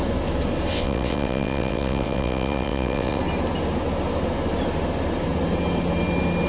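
Scania OmniLink city bus engine running steadily, heard from inside the passenger cabin, with a short hiss about half a second in. Near the end the engine note starts to rise as the bus begins to pull away from the stop.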